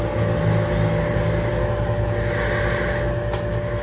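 Steady low hum of a running kitchen appliance, with one faint constant tone over it, and a faint soft rustle about three seconds in.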